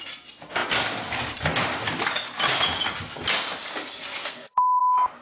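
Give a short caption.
A person trashing a room: a rapid run of crashes and clatter, with glass breaking and clinking.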